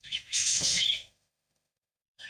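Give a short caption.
Origami paper rustling and crackling in short bursts as hands fold and crease it.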